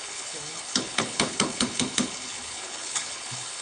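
A metal spoon tapped rapidly against the rim of a cooking pan, about seven sharp knocks in just over a second, shaking off clinging yogurt marinade.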